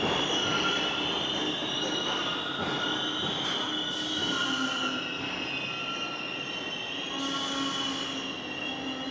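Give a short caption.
R62A subway train pulling out of the station.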